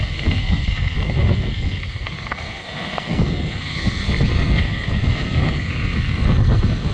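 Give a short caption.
Wind buffeting the microphone in an unsteady low rumble, over a steady hiss.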